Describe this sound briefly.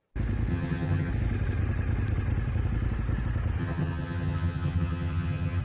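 Suzuki SV1000 V-twin engine running steadily and loud after new spark plugs, air filter and oil were fitted to cure a misfire.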